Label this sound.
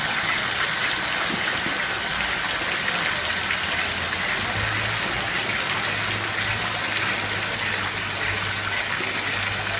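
water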